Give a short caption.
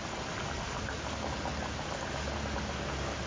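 Cabbage-and-onion tikkis deep-frying in hot oil, the oil sizzling and bubbling steadily with fine crackles.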